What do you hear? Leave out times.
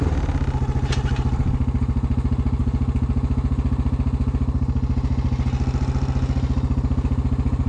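2017 Honda Recon 250 ATV's single-cylinder engine running.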